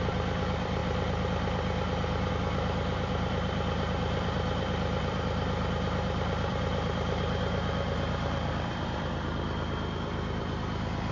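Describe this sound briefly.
Scania 112H truck's 11-litre straight-six diesel idling steadily at an even beat.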